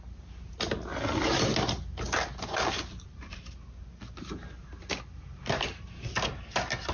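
A sliding paper trimmer's cutter drawn along a laminated sheet, a rasping stroke about a second in, followed by scattered clicks and rustles of stiff laminated plastic being handled on the trimmer.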